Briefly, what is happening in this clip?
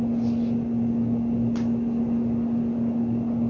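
Steady electrical hum, a low constant tone, running through a newly connected V800 sound card and condenser microphone chain.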